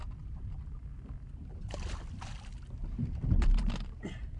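Wind rumbling on the microphone and choppy water against a small fishing boat's hull, with a heavier low thump or surge about three and a half seconds in.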